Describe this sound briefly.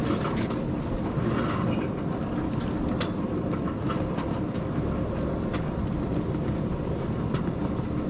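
Ride-on 7½-inch gauge miniature railroad train rolling along its track: a steady rumble of wheels and cars with frequent irregular clicks as the wheels run over rail joints.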